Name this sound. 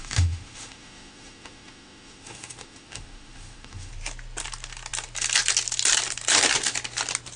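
pack wrapper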